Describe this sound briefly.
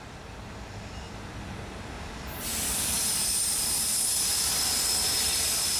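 Two GE Dash 9-40CW diesel locomotives approaching with their engines growing steadily louder.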